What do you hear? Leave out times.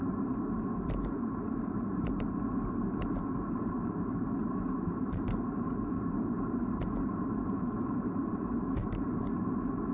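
Steady wind and rolling noise of a moving bicycle on the camera's microphone.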